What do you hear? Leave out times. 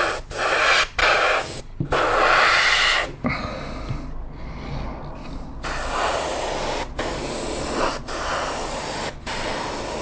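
Airbrush spraying paint onto a plastic model kit.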